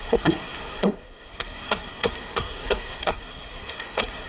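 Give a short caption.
Axe chopping into a piece of wood on a stump chopping block, hewing a spoon blank.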